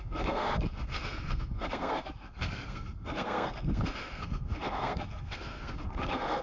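A runner breathing hard while running, with evenly paced footfalls about three a second on a grass and dirt path. Wind rumbles on the microphone.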